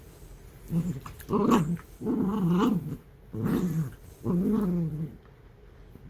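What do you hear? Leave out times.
Miniature dachshunds growling while play-fighting.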